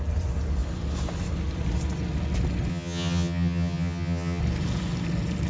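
Boat engine idling with a steady low hum, with a faint splash of water about three seconds in.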